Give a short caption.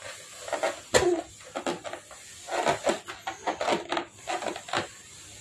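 Someone blowing up a rubber balloon by mouth: breathy puffs of air.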